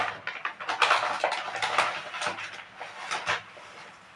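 Stainless-steel cup and mixing bowl clattering and scraping together as gram flour is measured in: a run of scrapes and knocks that dies away about three and a half seconds in.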